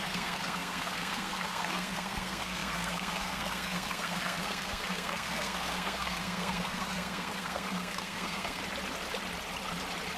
pond, Studenice, Slovenia - water flow